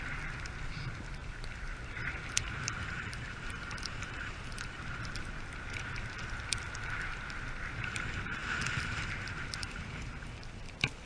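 Dog sled runners sliding over snow with a steady hiss, over a low wind rumble on the sled-mounted camera, broken by a few sharp clicks, the loudest a little before the end.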